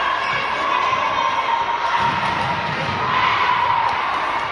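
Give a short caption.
Volleyball match in a gymnasium: scattered sharp thuds of the ball being served, passed and hit, over the steady indistinct chatter and calls of players and spectators.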